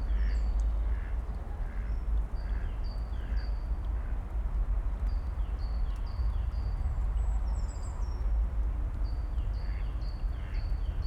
Schloßpark Buch, Berlin - park ambience, late winter afternoon
Schloßpark Buch, park ambience, ducks, tits, woodpecker, traffic
(Sony PCM D50, DPA4060)